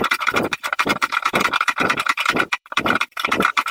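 Water pump pliers working the back nut off a toilet siphon's tail under the cistern: a quick run of faint clicks and scrapes, many a second, with a short lull about two and a half seconds in.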